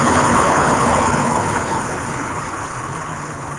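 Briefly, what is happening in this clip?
A vehicle passing by.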